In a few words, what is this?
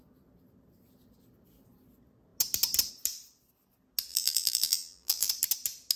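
fidget slider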